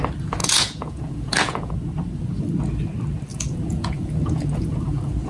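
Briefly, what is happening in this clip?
Crab shells cracking and snapping as crab legs are broken open by hand, with chewing and wet squishing of sauce-covered crab meat, over a steady low hum.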